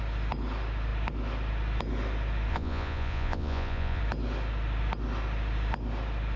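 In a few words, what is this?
hammer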